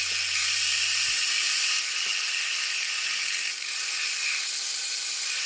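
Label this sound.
metal lathe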